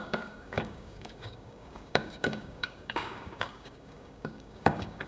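Wooden boards and carved combs being handled and set down on a cutting mat: a dozen or so light wooden knocks and clicks at irregular spacing, the sharpest just at the start and about five seconds in.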